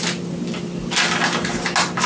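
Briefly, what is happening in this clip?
Paper and adhesive tape strips rustling and crinkling in short scratchy spells as they are handled and pressed onto a cardboard box.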